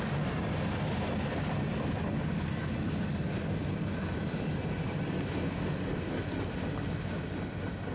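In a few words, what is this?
freight train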